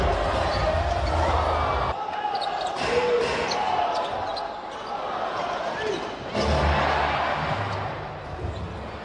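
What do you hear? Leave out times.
Arena sound of a professional basketball game: crowd din and a ball being dribbled on the hardwood court.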